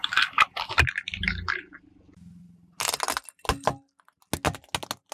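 Hard plastic toys cracking and breaking under a car tyre: a dense run of snapping cracks with a low thud in the first two seconds, then separate sharp cracks from about three seconds in as plastic toy whistles shatter.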